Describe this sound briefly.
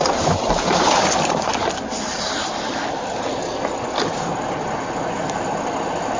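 Clicks and rustling of a body-worn camera and duty gear as a police officer climbs out of a patrol car.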